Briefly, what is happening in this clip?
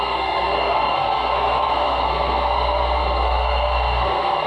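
O gauge model train running on its track: a steady rolling rumble of wheels on rail with a low hum.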